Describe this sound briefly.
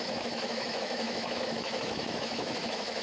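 Narrow-gauge Double Fairlie steam locomotive working hard, heard through an open carriage window close behind it: a steady loud rush of exhaust and wheels on rail.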